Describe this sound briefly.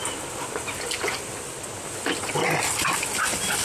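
Two dogs vocalising in short, scattered bursts as they wrestle and chase in play.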